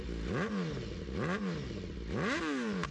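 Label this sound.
motorcycle engine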